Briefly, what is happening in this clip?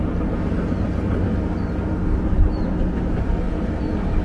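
Steady low rumbling outdoor noise.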